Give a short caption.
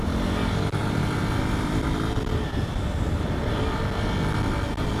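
Heavy wind buffeting on the microphone of a moving motorcycle, a steady low rumble. Beneath it, a motorcycle engine hums, its note coming through a couple of times as the bike pulls along.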